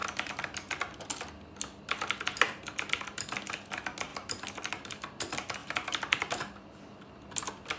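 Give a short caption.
Continuous typing on a Knewkey Rymek typewriter-style mechanical keyboard: a dense stream of key clicks.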